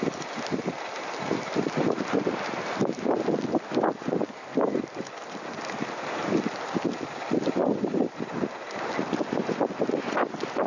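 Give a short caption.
Strong wind buffeting the camera microphone in irregular gusts, with dull rumbling thumps coming and going throughout.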